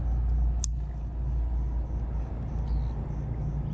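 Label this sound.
vehicle engine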